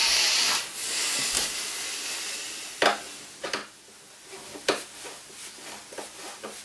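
A rustle, then a screwdriver working a woofer's mounting screw out of a speaker cabinet: a few sharp clicks, the loudest about two and a half and four and a half seconds in, and a run of small scraping ticks as the tip seats in and turns the screw.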